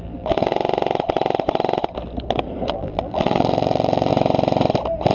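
Airsoft electric rifle firing on full auto: a rapid buzzing burst of about a second and a half, a few single shots, then a second burst of similar length and two more single shots near the end.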